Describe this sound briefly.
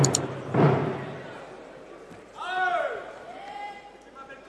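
Shouting from corner men and spectators at a full-contact karate bout, with sharp smacks of kicks and punches landing now and then.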